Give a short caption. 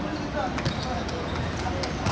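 Players' voices calling out across a hard football court, with a few sharp thuds of a ball on the hard ground over a steady low background rumble.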